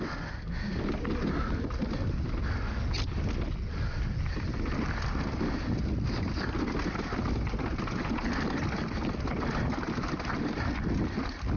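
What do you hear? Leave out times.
Wind rushing over the microphone of a downhill mountain bike at speed, with the bike's constant rattling and knocking over rough trail.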